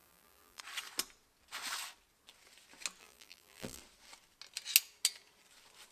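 Steel drum-brake hardware being handled on a workbench: return springs, brake shoes and pliers clink and clatter in a string of separate sharp knocks, with a brief scraping rasp about one and a half seconds in and the loudest clicks about four and a half seconds in.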